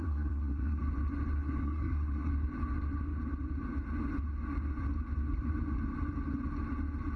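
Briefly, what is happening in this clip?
Loud, steady wind rush buffeting a camera microphone that is moving fast downhill, with a heavy low rumble and an even hum throughout.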